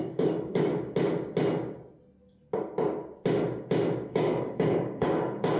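Hammer blows on the wooden rail at the top of a Windsor chair's back posts, driving the joints home. There is a run of five sharp knocks, a pause of about a second, then eight more, roughly two a second.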